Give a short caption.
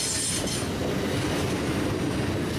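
Double-stack intermodal container well cars of a freight train rolling past. Steel wheels on rail make a steady, loud rumble and clatter.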